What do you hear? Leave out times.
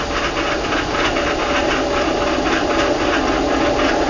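Receiver hiss from a Yaesu FT-847 listening through a 222 MHz transverter, heard through a narrow audio filter. A faint steady tone.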